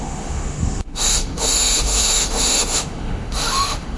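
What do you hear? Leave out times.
Small electric gear motors of a radio-controlled model whirring in a string of short bursts that start and stop, as the transmitter's controls are moved.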